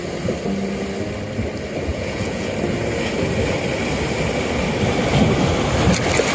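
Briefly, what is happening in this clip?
Suzuki Grand Vitara driving through a shallow creek crossing.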